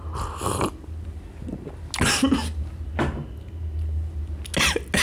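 A man sipping from a cup, then coughing in short, sharp bursts: a loud cluster about two seconds in, a smaller one a second later, and another cluster near the end.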